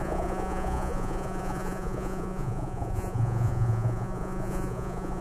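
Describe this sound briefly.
A motorcycle engine running steadily under way, holding an even loudness throughout.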